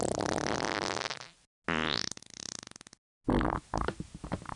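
Farts, one after another: a long pitched one, then a shorter one that opens with a rising squeak, then a sputtering string of short bursts, and another starting just at the end.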